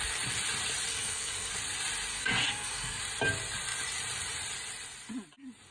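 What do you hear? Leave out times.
Shrimp, fish balls, shellfish and vegetables sizzling in a hot wok while a metal spatula stirs and tosses them.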